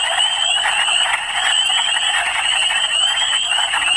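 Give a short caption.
Dense breeding chorus of wood frogs: many short clucking calls overlapping into one continuous, steady din with no break.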